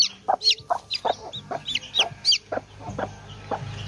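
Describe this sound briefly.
Newly hatched Rhode Island Red chicks peeping in a rapid, continuous run of short high calls, with a hen clucking lower among them.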